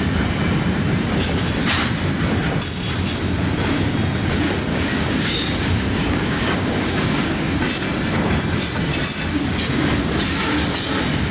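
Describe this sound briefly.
Freight cars (bulkhead flatcars and covered hoppers) of a short-line freight train rolling past at about 25 mph: a steady rumble of steel wheels on rail, with repeated clicks and brief high wheel squeals.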